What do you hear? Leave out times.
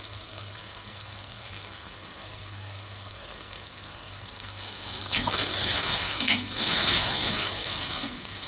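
Chopped onion, tomato, chillies and coriander sizzling in oil in an earthenware pot, stirred with a slotted metal spatula.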